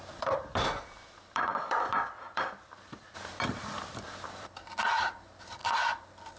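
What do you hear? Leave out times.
Kitchen knife cutting bell peppers and cucumber on a cutting board: a long series of short, uneven knocks as the blade meets the board, in runs with brief pauses, mixed with the handling of vegetables in a stainless steel tray.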